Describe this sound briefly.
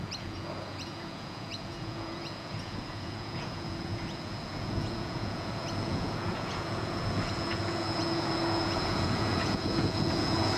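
A Bombardier Flexity 2 light-rail tram running past close by.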